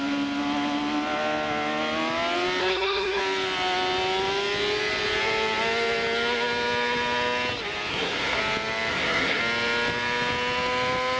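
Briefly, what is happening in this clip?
Yamaha R6's inline-four engine at racing speed, heard from on board.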